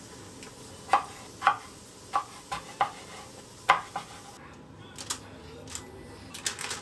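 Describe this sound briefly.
Kitchen food-prep sounds: scattered sharp knocks of a knife on a wooden cutting board as cucumbers are sliced, with a stretch of crackly handling noise and utensil clinks.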